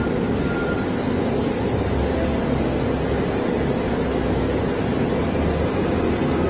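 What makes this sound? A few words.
wheel loader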